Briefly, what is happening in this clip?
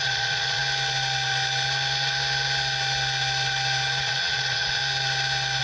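HUDY tire truer's small electric motor running at 5 volts, turning a 1:24 slot car's rear wheel with a steady, even whine and a low hum.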